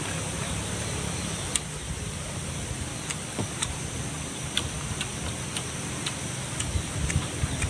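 Sharp, irregular mouth clicks and lip smacks from chewing food, roughly two a second from about one and a half seconds in, over a steady high-pitched whine in the background.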